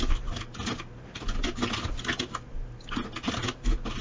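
Typing on a computer keyboard: faint, irregular key clicks in quick runs, with a short pause about two and a half seconds in.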